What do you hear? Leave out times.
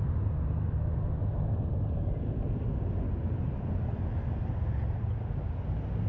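A steady engine drone made of several low hum tones that holds through.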